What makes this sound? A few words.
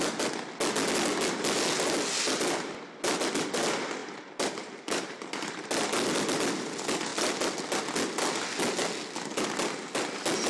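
fireworks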